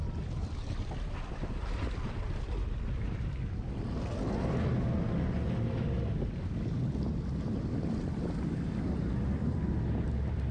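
Wind buffeting the action camera's microphone on an open offshore boat, a steady low rumbling rush, with sea water washing along the hull.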